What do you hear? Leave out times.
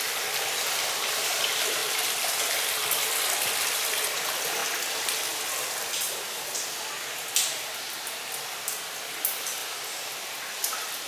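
Running water, a steady even rush.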